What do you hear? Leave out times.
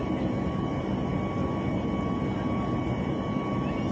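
Steady cabin noise of an airliner in its climb: a constant rumble of engines and airflow with a steady high whine over it.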